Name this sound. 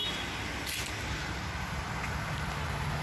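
motor vehicle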